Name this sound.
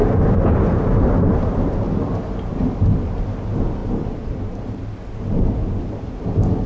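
thunder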